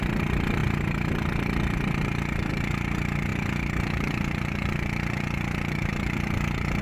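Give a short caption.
Small motor boat's engine running steadily under way, with a continuous drone.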